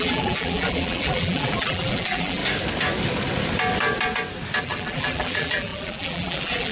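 Eggs and ham frying on a flat steel griddle with a steady sizzle, while a metal spatula clicks and scrapes against the griddle surface many times, with a quick cluster of ringing taps about three and a half seconds in.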